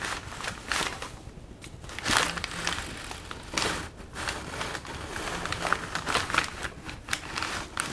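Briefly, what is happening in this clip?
Brown paper bags crinkling and rustling as they are handled and slid over one another.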